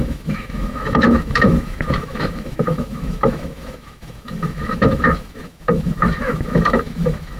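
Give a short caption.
Water slapping against the side of a riveted metal boat hull in irregular knocks.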